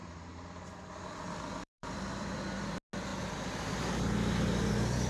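Fire truck's engine running as it drives slowly past close by, getting louder over the last couple of seconds. The sound cuts out completely twice for a split second near the middle.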